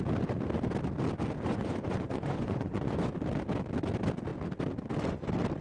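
Wind buffeting hard on the microphone beside an Irish Rail 071 class diesel-electric locomotive running at speed, with the locomotive and train rumbling underneath.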